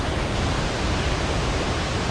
Sound effects > Natural elements and explosions
250629 Albi Pontvieux Dam
Subject : Recording the dam from the old bridge "pont vieux". Date YMD : 2025 June 29 Sunday Morning (07h30-08h30) Location : Albi 81000 Tarn Occitanie France. Sennheiser MKE600 with stock windcover P48, no filter. Weather : Sunny no wind/cloud. Processing : Trimmed in Audacity. Notes : There’s “Pause Guitare” being installed. So you may hear construction work in the background. Tips : With the handheld nature of it all. You may want to add a HPF even if only 30-40hz.